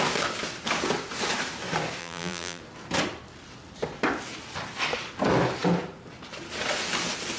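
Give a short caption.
A cardboard box being opened and a juicer chamber pulled out of a white wrapping bag: rustling and scraping of the packaging, with a few knocks.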